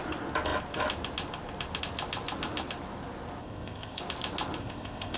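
Homemade high-voltage static grass applicator running with its button held: a faint high whine under irregular crackling ticks, several a second, as grass fibres are shaken out through its charged sieve.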